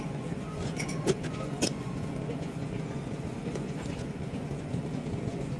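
Steady restaurant background noise with a low hum, and two sharp clicks, one a little over a second in and another just before two seconds.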